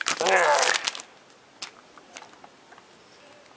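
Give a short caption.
Adhesive tape crinkling and crackling as it is pulled off a wound MacBook power adapter cord.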